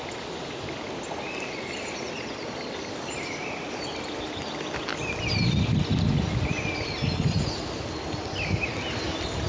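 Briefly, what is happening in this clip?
Forest ambience: a steady outdoor hush with small birds chirping now and then.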